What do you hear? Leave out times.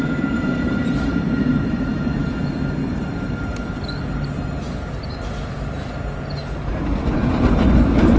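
Alstom Citadis electric trams running on street track: a low rumble of wheels on the rails with a steady electric motor whine.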